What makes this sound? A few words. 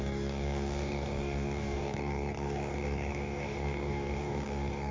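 outboard motor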